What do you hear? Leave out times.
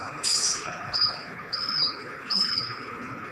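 Chicken chick peeping over and over.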